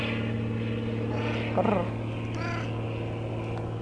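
A domestic cat meowing twice, short calls about two seconds in, over a steady low hum.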